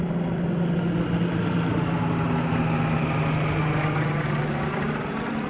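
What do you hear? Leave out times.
Tow winch engine running steadily, pulling a hang glider up on its line.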